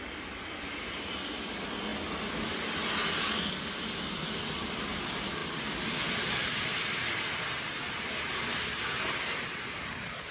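Home-built gas turbine engine, made from a truck turbocharger, running on a jet-powered motorcycle as it rides up: a broad jet roar with a thin high-pitched turbine whine, growing louder. Near the end it drops in pitch as the bike passes.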